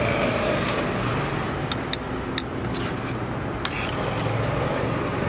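Steady street traffic rumble, with a vehicle engine hum that swells and fades, and a few sharp clicks of a metal spatula tapping the steel egg-bread batter molds.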